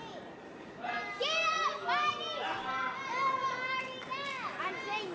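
Children in the audience shouting and cheering in high-pitched voices, starting about a second in and calling out again and again.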